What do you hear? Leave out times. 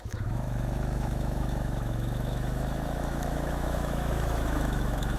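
Motorcycle engine running at low revs while the bike rolls slowly along a dirt track.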